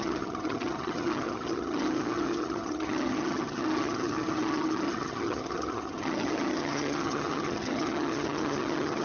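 Honda ATC185S three-wheeler's single-cylinder four-stroke engine running while the machine is ridden, its pitch shifting a little with the throttle and getting louder about six seconds in.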